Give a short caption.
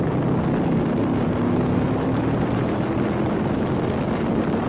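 Can-Am Spyder three-wheeled motorcycle cruising at road speed: steady heavy wind rush on the microphone, with the engine's hum faintly underneath, its pitch drifting slightly up and down.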